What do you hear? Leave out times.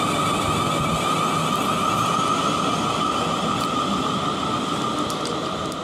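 South Western Railway Class 450 Desiro electric multiple unit pulling away from the platform.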